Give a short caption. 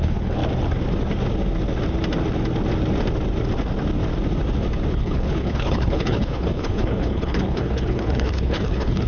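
Off-road vehicle driving along a rough dirt track, heard from inside the cab.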